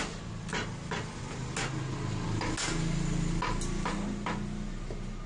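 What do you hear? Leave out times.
Cleavers chopping goat meat on a wooden tree-trunk chopping block: sharp, irregular knocks, sometimes in quick runs.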